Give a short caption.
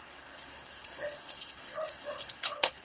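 Coins clicking and clinking against each other as they are handled and counted.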